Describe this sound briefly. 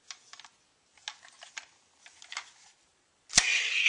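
Scattered light clicks and taps.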